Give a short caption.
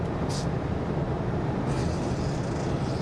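Steady road and tyre noise with wind rush inside the cabin of a Tesla Model Y cruising at highway speed. It is an even low rumble with no engine note.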